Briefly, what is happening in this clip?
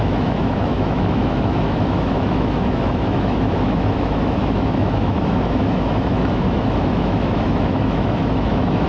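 Cabin noise inside a Rimac Nevera R electric hypercar accelerating flat out from about 290 to over 430 km/h.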